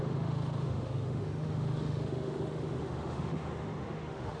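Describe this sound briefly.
Steady low hum of traffic and road noise.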